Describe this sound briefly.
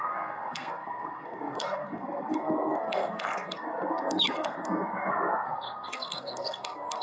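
House finches feeding at a seed feeder: sharp, irregular clicks of beaks cracking seed and tapping the tray, with short high bird chirps now and then.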